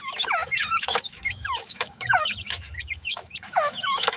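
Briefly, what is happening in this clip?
Partridge chicks peeping: many short calls sliding downward in pitch, in an irregular stream, over light clicks and scratching in gravel.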